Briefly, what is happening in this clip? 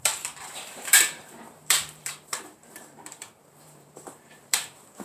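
Sparring weapons striking each other in irregular flurries of sharp knocks.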